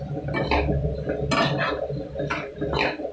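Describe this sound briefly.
Steel spoon stirring grated carrots and sugar in a non-stick kadhai.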